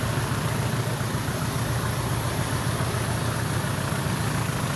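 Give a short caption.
Diesel-hauled heritage train running at steady speed, heard from an open carriage window: a constant diesel engine drone with wheel and rail noise. A thin high whine wavers over it.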